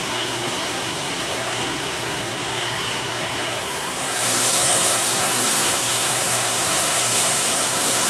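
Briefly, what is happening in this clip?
Wood-Mizer LT50 portable band sawmill running with a steady hum.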